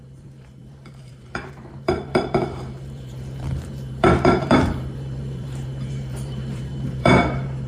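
Metal whisk knocking and clinking against a glass mixing bowl while stirring a thick cookie mixture: scattered light clicks, a quick cluster about four seconds in, and one loud knock about seven seconds in.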